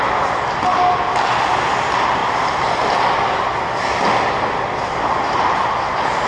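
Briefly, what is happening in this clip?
Ice hockey rink ambience during play: a steady hiss of skating and distant players on the ice.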